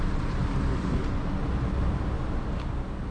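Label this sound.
engine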